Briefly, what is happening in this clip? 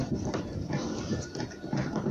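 Putty slime being squeezed and pressed by hand: a string of short, irregular sticky clicks and crackles.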